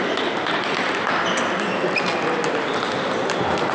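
Sharp clicks of table tennis balls striking bats and tables, about five in the first second and a half and fainter ones after, over the steady background noise of a large sports hall.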